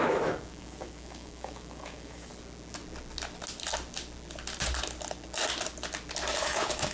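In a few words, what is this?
card pack wrapper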